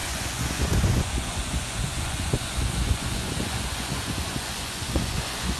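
Waterfall pouring into its plunge pool: a steady rush of falling water, with gusts of wind buffeting the microphone.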